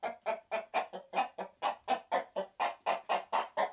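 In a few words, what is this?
chicken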